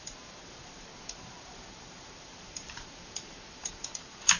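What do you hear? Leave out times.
Computer mouse clicking.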